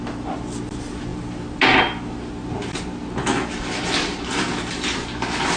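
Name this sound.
cupboard door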